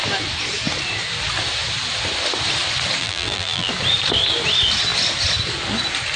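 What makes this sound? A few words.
bird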